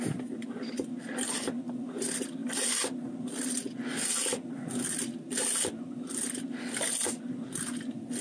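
Survivor Filter Pro hand-pump water filter being pumped in steady strokes. Each stroke of the plunger gives a rasping hiss, about three strokes every two seconds, and the strokes become regular about one and a half seconds in as tap water is pushed through the filter.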